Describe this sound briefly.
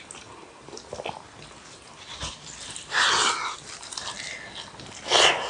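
People eating rice and fish curry with their fingers: close chewing and wet mouth sounds in irregular short bursts, with soft clicks of food being mixed by hand on steel plates.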